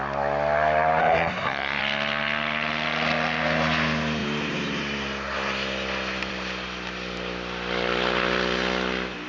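John Deere 6250R tractor's six-cylinder diesel engine revving up on a headland turn with a reversible plough on the linkage. It climbs in pitch over the first second or so, is loudest with a rushing hiss from about two to four seconds in, then settles to a steady pull. The sound drops away abruptly near the end.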